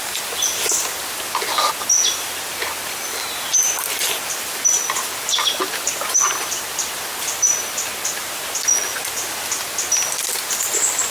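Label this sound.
bird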